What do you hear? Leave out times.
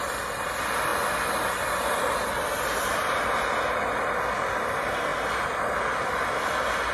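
Brazing torch flame hissing steadily while it heats a soldered copper refrigerant line at a compressor stub, melting the old solder so the tube can be pushed home.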